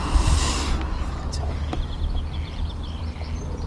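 Outdoor lakeside ambience: a steady low wind rumble on the microphone, a brief rustle about half a second in, and faint bird chirps in the second half.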